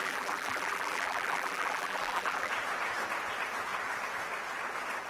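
Congregation applauding, a steady dense clapping that eases slightly near the end.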